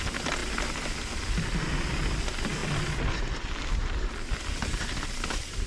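Mountain bike riding fast down a dirt singletrack: low wind buffeting on the camera's microphone over the rolling noise of knobby tyres on dirt, with scattered clicks and knocks as the bike clatters over bumps.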